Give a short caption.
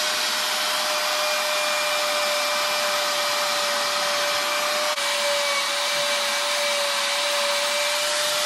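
Electric die grinder with a coarse carbide burr bit grinding into wood, a steady high whine over a hiss of cutting. The whine's pitch sags briefly a few times as the burr is pressed into the wood.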